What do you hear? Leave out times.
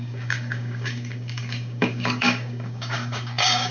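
Small plastic toy pieces clicking and knocking against a tabletop in irregular taps.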